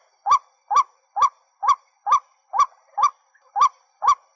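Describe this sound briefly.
White-breasted waterhen calling.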